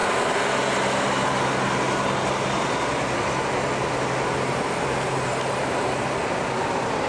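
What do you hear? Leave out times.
A procession of farm tractors driving past at close range, their diesel engines running loud and steady.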